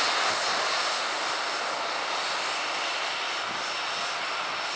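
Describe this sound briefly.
Boeing 737-400's CFM56 turbofan engines running at taxi thrust as the jet rolls along the taxiway: a steady rush with a faint high whine, slowly getting quieter.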